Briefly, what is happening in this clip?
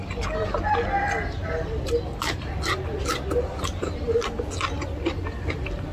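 Close eating sounds, irregular wet clicks and lip-smacks of someone chewing noodles and fresh vegetables, with a rooster crowing in the background.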